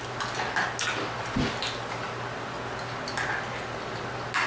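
A person chewing a mouthful of food close to the microphone, with sparse soft mouth clicks and two sharper clicks close together near the end.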